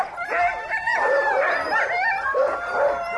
A pack of Alaskan Huskies barking and whimpering.
animal, bark, barking, canine, crying, dog, dogs, howl, pack, puppy, whimpering, whining, woof